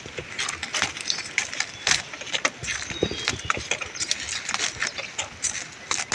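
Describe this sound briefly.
Irregular crackling and rustling of dry forest leaf litter and twigs: many short, sharp clicks at uneven intervals, fairly faint.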